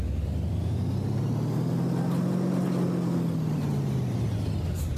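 Ferry machinery humming during docking, its pitch rising and then falling again over a few seconds, over a heavy rumble of wind on the microphone.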